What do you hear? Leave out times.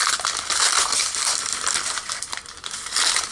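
Plastic shrink-wrap and a foil pack wrapper crinkling and tearing as a sealed trading-card box is unwrapped, in faint, irregular crackles.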